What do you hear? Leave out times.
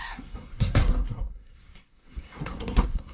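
Caravan interior door being opened and handled.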